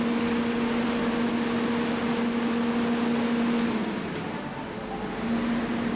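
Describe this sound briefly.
Steady machinery hum: a low drone over a broad rushing noise.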